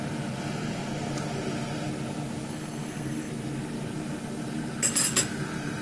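Metal ladle clinking three or four times in quick succession against a glass cooking pot of chicken wings in sauce, about five seconds in, over a steady background hum.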